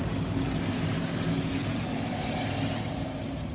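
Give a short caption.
A pack of stock cars running past on the track, their engines blending into one loud drone.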